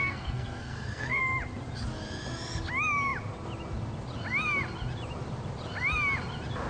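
Little owl calling: five rising-and-falling 'kiew' calls, about one every second and a half. These are the social contact calls exchanged between an adult female and her juvenile begging for food.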